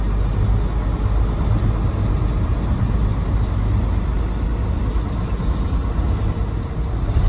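Steady low rumble of a Freightliner Cascadia semi truck driving at freeway speed, engine and tyre noise heard from inside the cab; a little louder near the end.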